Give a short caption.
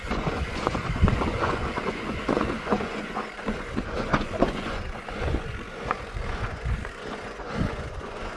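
Mountain bike running fast down a rough trail: tyres rolling over dirt and rocks, with frequent knocks and rattles from the bike, and wind on the microphone.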